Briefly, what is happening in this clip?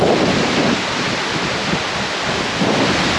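Loud rushing noise with gusting low rumbles, typical of wind buffeting the microphone in stormy weather.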